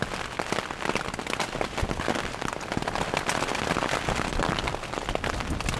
Dartington, Devon, UK - soundcamp2015dartingtontent rain and chopping wood